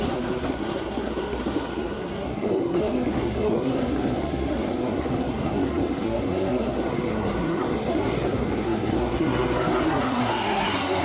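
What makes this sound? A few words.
motorcycle engine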